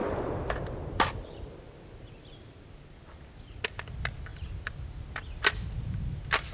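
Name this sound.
rifle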